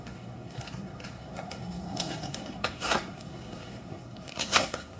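Trading-card pack wrapper being torn open and crinkled by hand, in short crinkles: a couple about three seconds in and the loudest near the end.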